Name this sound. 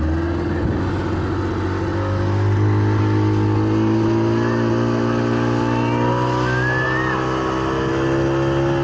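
motorboat engine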